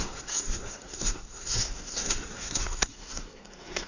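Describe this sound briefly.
Quick footsteps crunching through dry leaf litter.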